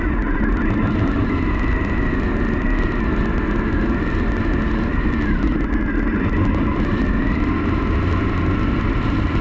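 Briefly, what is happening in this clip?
Triumph Bonneville parallel-twin engine running steadily as the motorcycle cruises along the road, its pitch dipping briefly and recovering a few times.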